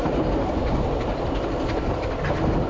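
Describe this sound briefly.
Narrow-gauge steam train heard from an open-sided carriage: a steady running rumble of wheels on rail.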